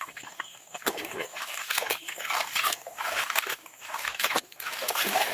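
Shallow muddy water splashing and sloshing in quick, uneven splashes as a hand scrubs a small plastic toy bus clean in it.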